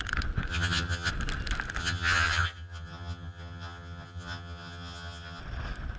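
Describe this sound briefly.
Strong wind buffeting the microphone over the rush of water past a sailboat's hull as it heels under sail in about 20-knot winds.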